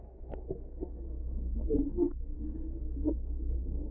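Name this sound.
water splash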